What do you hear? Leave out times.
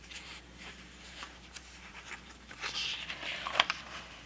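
Paper pages of a spiral-bound Erin Condren LifePlanner being turned by hand.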